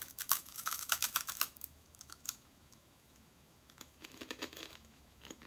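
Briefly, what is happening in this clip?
Dry, brittle crackling and clicking of a dried giant water bug's shell being broken at.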